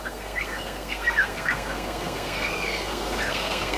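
Small birds chirping faintly over a quiet outdoor background hiss: short chirps that rise and fall in pitch, scattered through the first two seconds, with a thinner drawn-out call in the second half.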